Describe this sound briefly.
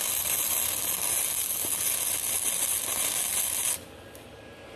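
Lincoln wire-feed welder's arc crackling steadily as it lays weld on a cracked cast iron engine block's water jacket.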